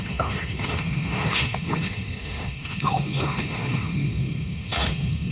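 Steady high chirring of night insects, with a few faint rustles; about four and a half seconds in, one sharp thwack as a frog gig is jabbed down to spear a frog.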